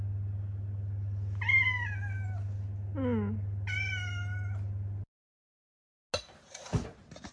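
House cat meowing three times, each call falling in pitch, the first and last long and the middle one short and lower. A steady low hum runs underneath and cuts off suddenly after the third meow, and a few light knocks follow near the end.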